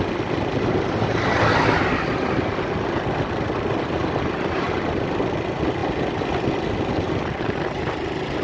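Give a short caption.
A vehicle engine running steadily while travelling along a road, with road and wind noise.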